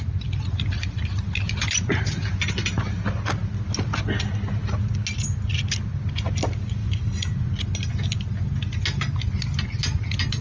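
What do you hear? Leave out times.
Steel tie wires being twisted around rebar with a hand tie-wire twister: scattered small metallic clicks and clinks over a steady low hum.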